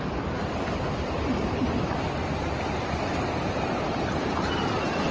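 Steady rush of flowing river water, a continuous even noise.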